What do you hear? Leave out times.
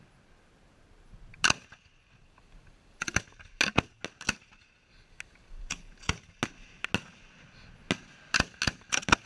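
Fireworks shells being hand-fired from mortar racks close by: a string of sharp bangs at irregular intervals, some coming in quick clusters, with stretches of hissing between them.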